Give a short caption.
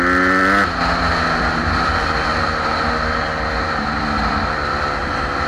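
Dirt bike engine running under way at a steady cruising pace.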